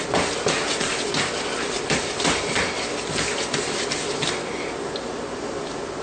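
Hands handling and patting a large ball of pizza dough, with a few light taps and rustles in the first three seconds, then faint room tone.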